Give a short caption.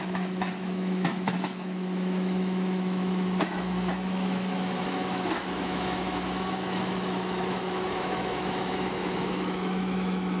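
Ditch Witch SK900 mini skid steer's engine running at a steady speed under load as the machine digs rocky soil, with a few scattered knocks from the bucket against stones.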